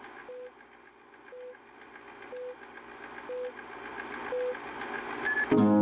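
Film countdown leader beeps: a short steady tone about once a second, six in all, over a faint hiss that slowly grows louder. A single higher beep near the end closes the countdown.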